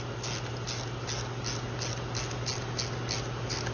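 Ratchet wrench clicking as it is cycled, about three clicks a second, turning a bolt on a long extension into a newly installed thread insert in a Subaru EJ25 engine block. It runs over a steady low shop hum.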